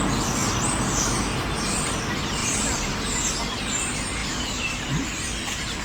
Starlings in an oak tree, Spreewald village atmosphere, Leiper Dorfstraße, Lübbenau/Spreewald, Germany - Starlings in an oak tree, quiet village, suddenly they leave
Recorded whilst cycling in the Spreewald in the last days of August. Leipe is a quiet holiday village surrounded by forest, canals. Older people walk past. The starlings chatter, at one point they go silent but resume again. Then they suddenly leave in a purr of wings. It is windy. Occasionally acorns fall.